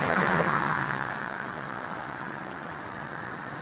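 Road traffic: a car passing on the street, loudest in the first second and then fading, over a steady background of traffic noise.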